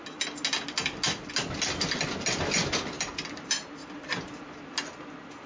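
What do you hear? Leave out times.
Clicking and clinking of a hand tool working at the shaft and bearing of a ceiling fan motor clamped in a vise.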